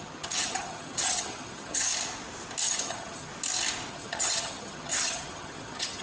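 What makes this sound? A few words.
ratchet wrench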